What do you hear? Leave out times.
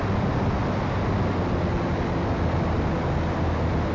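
Radio-controlled P-51 Mustang model in flight, heard from its onboard microphone as a steady, loud rush of wind and propeller noise, with a faint motor tone under it.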